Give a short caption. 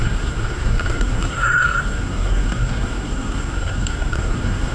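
Nearly quiet, with a faint steady hiss.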